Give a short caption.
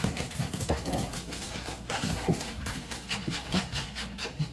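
Small dog panting rapidly in quick short breaths, with a low steady hum beneath.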